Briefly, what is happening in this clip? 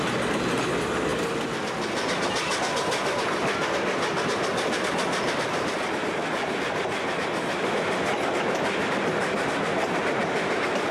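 Lionel O scale model freight train running on tubular three-rail track with a steady rattle.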